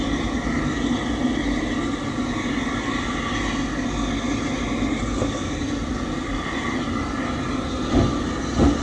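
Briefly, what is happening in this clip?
LNER N7 class 0-6-2 tank steam locomotive No. 69621 hissing steam as it moves slowly.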